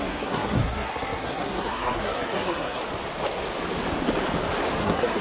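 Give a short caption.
Fast, muddy creek in flood rushing and splashing through riffles and small wave trains, heard close up from a stand-up paddleboard riding down it. The water noise is steady throughout.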